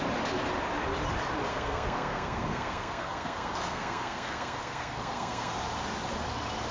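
Steady road-traffic noise, a continuous low rumble and hiss, with a low hum that comes up in the second half.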